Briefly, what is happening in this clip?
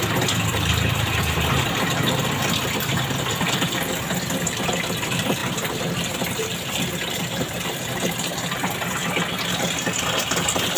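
Water running steadily in a fish tub, with a few small splashes.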